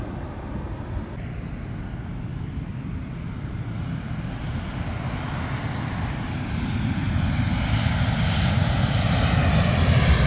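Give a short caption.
Twin-engine jet airliners on landing approach, gear down, passing low overhead with a steady jet roar and rumble.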